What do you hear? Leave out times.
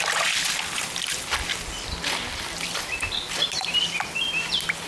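Small waves lapping and sloshing on a pebble shore, with crackling crunches and splashes as a puppy's paws step over wet gravel into the shallows.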